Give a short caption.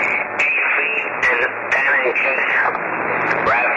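A man's voice received over a CB radio on lower sideband, sounding thin and narrow with static hiss underneath as the other station talks.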